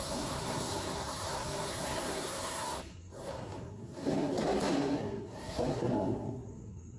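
Demolition noise: a steady loud noise that cuts off abruptly about three seconds in, then a few heavy thuds of wood and debris, the loudest about four and a half seconds in and another a second and a half later.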